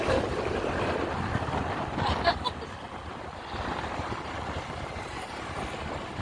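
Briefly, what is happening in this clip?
Motorcycle riding through traffic: steady engine and wind noise at the rider's helmet camera.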